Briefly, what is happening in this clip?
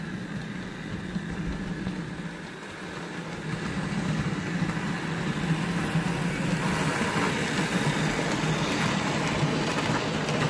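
Fleischmann H0 model steam tank locomotive with passenger coaches running on the layout track: a steady motor hum and the rumble of wheels on rail.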